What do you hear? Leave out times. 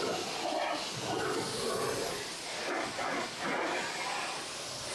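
Pressure-washer spray hissing as it rinses degreaser off an engine bay, water spattering against the engine and the underside of the hood.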